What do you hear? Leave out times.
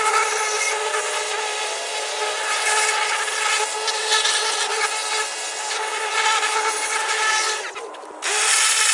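Pressure washer running, its jet hissing as it blasts dirt off a riding lawnmower and the ground, with a steady whine from the machine underneath.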